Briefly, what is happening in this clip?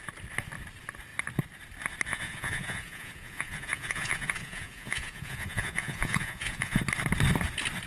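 2011 Canyon Nerve AM 7 full-suspension mountain bike descending a rough dirt trail at speed: a constant bed of tyre and trail noise with frequent rattling clicks and knocks from the bike.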